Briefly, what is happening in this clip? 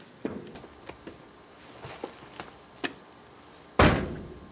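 Doors of a full-size cargo van being shut with heavy thunks.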